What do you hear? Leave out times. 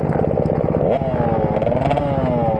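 Motocross bike engines running.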